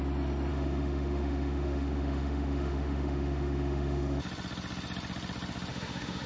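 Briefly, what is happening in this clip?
A working machine's engine running steadily.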